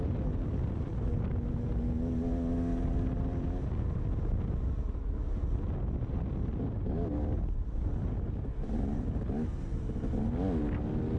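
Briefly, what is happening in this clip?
Dirt bike engine running under way, its pitch climbing and dropping again and again as the rider accelerates, shifts and backs off, with wind buffeting the microphone.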